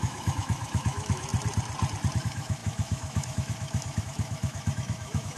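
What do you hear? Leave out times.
Honda XRM's single-cylinder four-stroke engine idling steadily, its exhaust puffing evenly through a freshly welded elbow pipe.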